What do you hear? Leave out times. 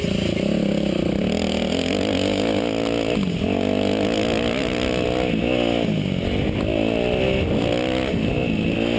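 Kawasaki KX250F four-stroke single-cylinder motocross engine at race pace, heard from on the bike, its revs rising and falling over and over as the throttle opens and closes and the gears change.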